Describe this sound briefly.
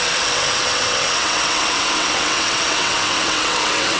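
Bosch GST 18V-155 BC cordless brushless jigsaw cutting through 3 cm pine with the pendulum action at maximum.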